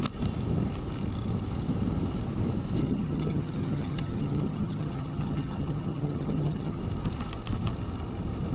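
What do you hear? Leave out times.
Steady low rumble of road and riding noise picked up by a bicycle's handlebar-mounted action camera moving through city traffic.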